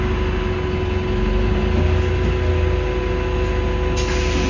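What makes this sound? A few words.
bus engine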